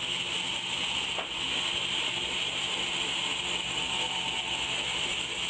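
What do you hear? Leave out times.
Stationary sawmill saw running steadily under a loud hiss while it cuts wooden boards fed along a roller table, with a low hum beneath.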